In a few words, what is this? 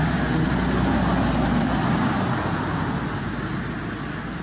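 traffic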